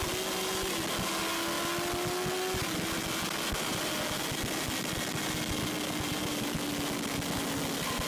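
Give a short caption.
Onboard sound of a Yamaha R1 sportbike's inline-four engine at speed, with heavy wind rush over the microphone.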